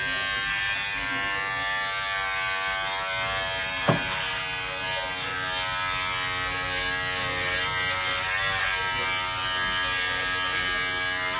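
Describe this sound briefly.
Braun 6-in-1 electric shaver running in use for a quick clean-up, buzzing steadily with its pitch dipping and rising now and then.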